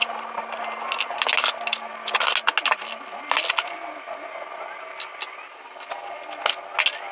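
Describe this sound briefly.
Hand tools and wire being handled on a workbench: a handful of scattered sharp clicks and taps as wire strippers and a soldering iron are picked up, worked and set down.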